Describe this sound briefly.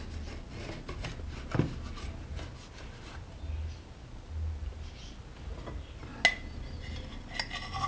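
A large kitchen knife cutting through a chilled cheesecake and its cookie crust.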